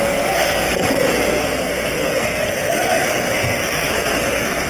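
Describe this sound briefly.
Ice hockey game in progress: skates on the ice and distant players' shouts.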